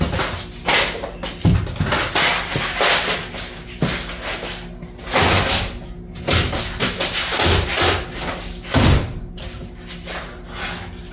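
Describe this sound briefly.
Tools and parts being handled and set down: a string of irregular knocks, clunks and scrapes.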